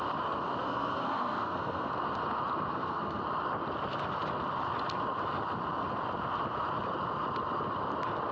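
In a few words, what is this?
electric motorbike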